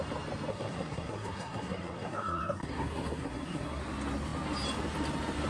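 Heavy earthmoving machinery running: a diesel engine's steady low drone that grows a little louder in the second half. A brief high tone sounds about two and a half seconds in.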